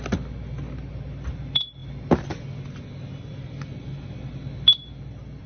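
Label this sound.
barcode scanner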